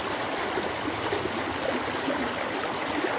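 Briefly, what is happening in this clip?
Shallow stream rushing and gurgling over rocks, a steady even babble.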